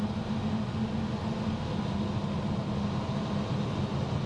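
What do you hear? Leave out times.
Cabin noise of an Opel Astra e-Tourer electric car on winter tyres, heard from inside: a steady low road and tyre rumble.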